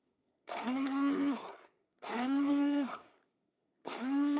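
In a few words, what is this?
immersion blender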